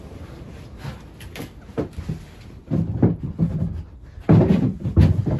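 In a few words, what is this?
ceiling fan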